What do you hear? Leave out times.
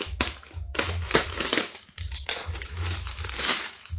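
Thin clear plastic packaging bag crinkling and crackling in irregular bursts as hands open it, with dull handling bumps between.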